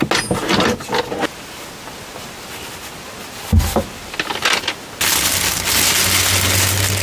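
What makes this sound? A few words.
plastic bag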